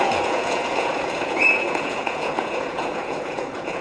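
Low, steady background noise of a large hall during a pause in the talk, fading slightly, with one brief faint tone about one and a half seconds in.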